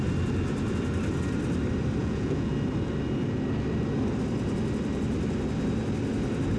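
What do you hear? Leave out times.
Tractor engine working under load, driving a trailed forage harvester that chops grass and blows it into a silage trailer.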